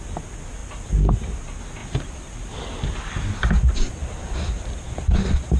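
Handling noise: several sharp knocks and clicks with rustling in between, the loudest near the end.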